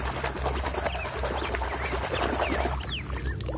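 Water splashing and sloshing as a hand scrubs a muddy toy truck with a foamy sponge in shallow muddy water. Short rising and falling bird chirps are heard behind it through the middle.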